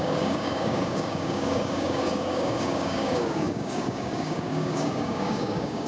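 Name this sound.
boat engine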